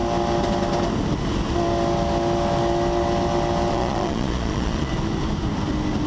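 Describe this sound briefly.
BMW E21's swapped-in M50B25 2.5-litre straight-six running loud and hard from inside the cabin, its pitch climbing under acceleration and dropping sharply at gear changes several times.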